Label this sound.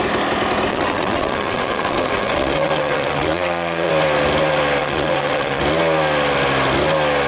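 motorcycle engine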